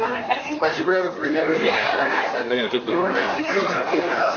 neoscenes: old friends, barbeque, Boulder
CO, USA, 25 April 2008